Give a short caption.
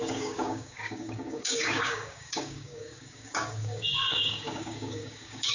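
A spatula stirring fish curry in a metal pot, sloshing through the watery gravy, with several sharp clinks as the spatula strikes the pot.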